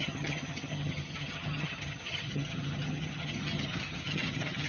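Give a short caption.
Bicycle rolling over a rough concrete road, recorded from on the bike: a steady rattling rumble from the tyres and frame, with a few sharp clicks.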